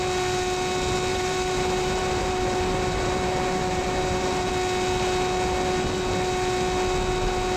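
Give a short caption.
Sky Eye RC plane's electric motor and propeller running at steady throttle with a high, even whine, recorded by the onboard camera.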